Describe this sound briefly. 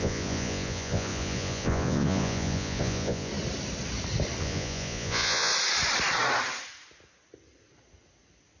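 Consumer firework rocket (HellCat rocket) crackling and popping irregularly.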